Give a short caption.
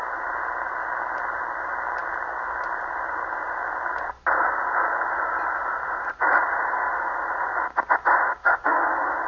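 Eton Elite Executive shortwave radio's speaker hissing with band noise on the 20-metre ham band in sideband mode, with no station heard: the bands are in poor shape.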